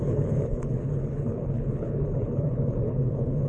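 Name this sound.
wind noise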